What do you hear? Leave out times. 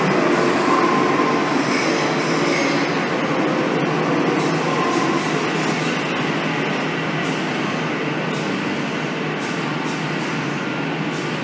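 Madrid Metro 5000-series electric train pulling out of a station, with a steady rumble of wheels on rail.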